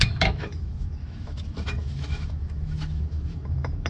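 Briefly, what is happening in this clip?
Metal tool parts clinking and clicking as a press-type wheel bearing tool is fitted to the rear hub and tightened with a ratchet.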